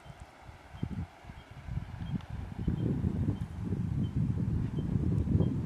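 Gusty wind buffeting the microphone outdoors: an irregular low rumble that grows stronger about two seconds in. A faint high chirp repeats about every half second behind it.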